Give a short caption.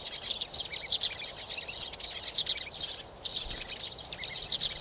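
A flock of sparrows chirping, with many short, high chirps overlapping without a break.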